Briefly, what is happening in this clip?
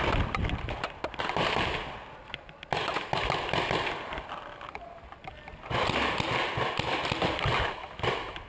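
Paintball markers firing in rapid, irregular volleys, sharp pops with paintballs smacking wooden bunkers, coming in waves with brief lulls.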